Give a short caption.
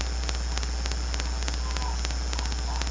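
Steady electrical mains hum with static hiss, and faint even clicking running through it: the background noise of the recording setup, with no speech.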